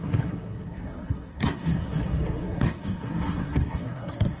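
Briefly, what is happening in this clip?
Aerial firework shells bursting.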